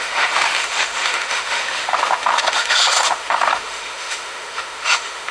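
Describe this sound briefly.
A skew chisel cutting a maple spool on a foot-powered pole lathe: a scraping cut in quick repeated strokes as the work spins back and forth.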